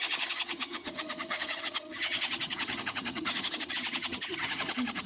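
Nestling parrots begging while being hand-fed: a rapid, raspy pulsing of calls, with a brief break a little past one and a half seconds in.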